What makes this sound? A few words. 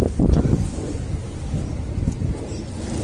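wind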